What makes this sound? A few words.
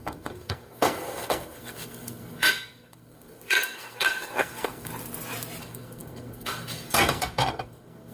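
frying pan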